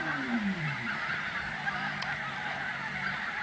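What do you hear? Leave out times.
A large flock of wild geese on a lake honking and calling continuously, a dense, steady chorus of many overlapping voices.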